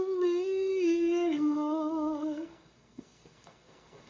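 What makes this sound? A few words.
humming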